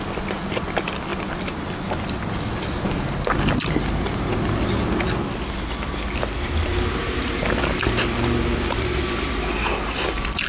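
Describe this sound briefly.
A person chewing mouthfuls of a double bacon cheeseburger, with scattered sharp wet mouth clicks.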